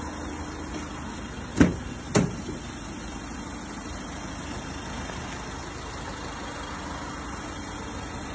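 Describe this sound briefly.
Van engine running steadily at idle, a low even rumble.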